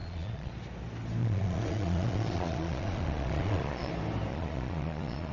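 A motor vehicle engine running with a steady low hum, growing louder about a second in and then holding steady.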